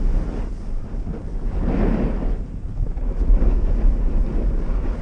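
Wind rushing over the microphone of a skier's body-worn camera while skiing downhill, with the scrape of skis on groomed, packed snow swelling and fading through the turns.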